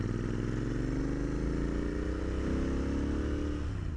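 Royal Enfield Interceptor 650's parallel-twin engine accelerating, its note rising as the bike picks up speed. Near the end the note drops suddenly and then starts to climb again, as at an upshift.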